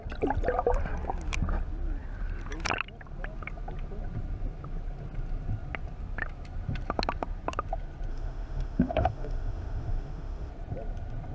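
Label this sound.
water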